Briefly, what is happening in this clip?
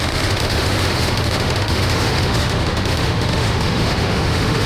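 Starship SN10's three Raptor engines during ascent.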